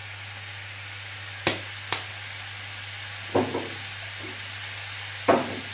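Spice containers being handled and set down: two sharp clicks about one and a half seconds in, then duller knocks near the middle and again near the end, over a faint steady hiss and a low hum.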